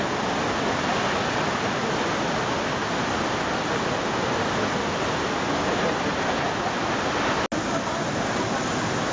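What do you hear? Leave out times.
Steady rush of falling water from waterfalls.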